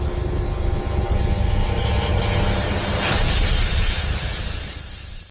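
Cinematic logo sting: a deep, steady rumble with faint high held tones, a whoosh swelling about three seconds in, then fading out shortly before the end.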